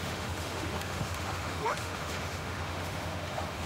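Calm sea water lapping gently among shallow rocks at the shoreline, a soft steady wash. A brief rising call sounds about two seconds in, and a faint steady hum comes in around halfway.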